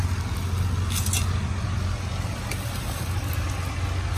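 A steady low mechanical hum, with a few light clicks a little over a second in.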